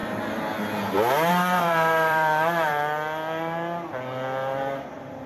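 Buzzing two-stroke 115 cc racing motorcycle engine at full throttle as it races past. Its pitch climbs sharply about half a second in, holds high with a brief wobble, then drops around three and a half seconds in before the sound fades.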